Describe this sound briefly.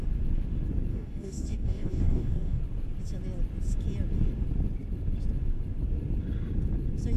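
Wind buffeting the camera microphone during a tandem paraglider flight: a loud, steady low rumble of airflow, with faint muffled voices under it.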